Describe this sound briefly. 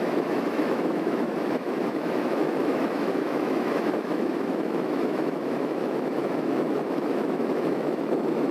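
Steady shipboard ambience on an open deck at sea: an even rushing with no distinct events.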